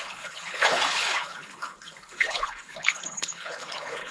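Water splashing and sloshing from kayak paddle strokes in a limestone sea cave: two soft swishes, one at the start and one about a second in, then a few sharp drips or ticks near the middle.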